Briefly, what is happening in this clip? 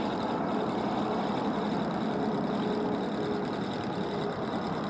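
Steady machine hum with a faint constant tone, like an engine running at a distance.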